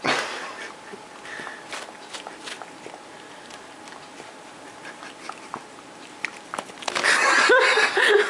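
A man laughing heartily in several short bursts, starting about six and a half seconds in. Before that there is a brief loud rustle near the start, then a quiet stretch of faint small clicks and rustles as a cat licks at his head.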